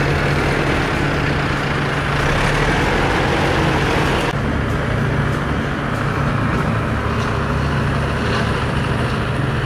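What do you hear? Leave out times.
Tractor engine running steadily with a deep hum, swelling slightly in level now and then.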